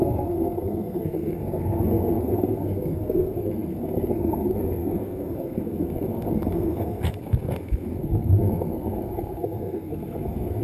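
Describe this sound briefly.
Muffled underwater rumbling and bubbling from divers' exhaled air, heard through an underwater camera's housing.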